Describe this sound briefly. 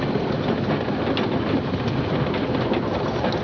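Riding noise aboard a narrow-gauge steam train: the wheels clatter over the rails with many sharp clicks, mixed with rushing wind.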